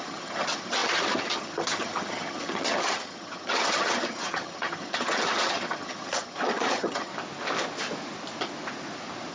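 Irregular rustling and shuffling of a person moving about on and around a large sheet of calligraphy paper spread on the floor, with a couple of sharp taps about two and a half and six seconds in.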